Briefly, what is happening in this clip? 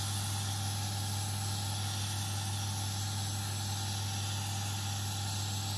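Pressure washer running steadily with an even, loud hum, its lance jet spraying water onto slate paving slabs. The washer is said to be down on power.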